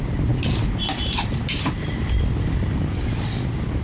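Several short, sharp clicks from a palette knife knocking against a cake turntable while cream is spread on a chocolate sponge layer, over a steady low background rumble.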